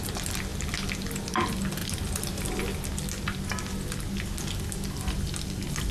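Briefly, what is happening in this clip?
Hot oil sizzling and crackling in a frying pan as fried beef kababs are spooned out, with a few sharper clicks standing out and a faint steady low hum underneath.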